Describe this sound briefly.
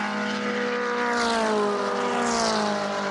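Several midget race cars' engines running hard.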